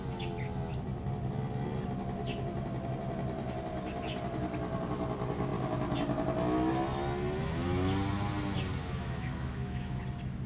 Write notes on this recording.
Birds singing, The sound of a distant fishing boat, Wind and Trees, Zoom H2n MS+XY